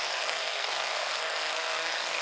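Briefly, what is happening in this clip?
Dodge Ram pickup's Cummins common-rail turbo diesel at full throttle, hauling a weight-transfer pulling sled and blowing black smoke.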